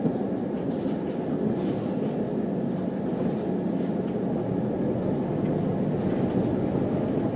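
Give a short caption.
Steady engine and road noise inside a moving city bus.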